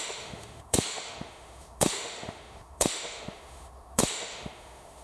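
Accuracy International AT-X rifle in 6.5 Creedmoor firing five shots about a second apart, each sharp report echoing away over most of a second.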